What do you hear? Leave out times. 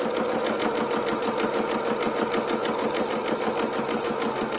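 Small white domestic electric sewing machine running steadily at speed, stitching a wide zigzag through cotton fabric: an even, rapid rhythm of needle strokes.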